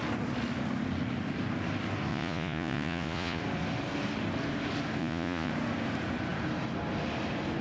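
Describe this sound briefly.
Several V8 dirt-track stock cars racing, their engines running loud and hard together, with the engine pitch rising and falling as the cars pass.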